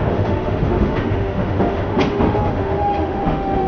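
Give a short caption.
Alpico Kotsu 20100-series electric train running, heard from inside the car: a steady rumble of wheels on rail with frequent sharp clicks from the rail joints.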